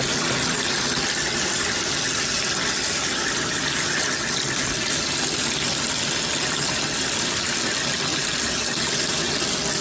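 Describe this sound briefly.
Water running steadily from a tap over a chimpanzee's hands into a trough.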